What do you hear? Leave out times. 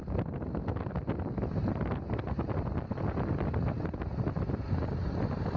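John Deere 5625 tractor's diesel engine running steadily under load as it pulls a tine cultivator through stubble.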